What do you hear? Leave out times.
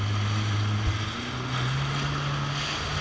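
Personal watercraft engine running under throttle while it speeds across the water.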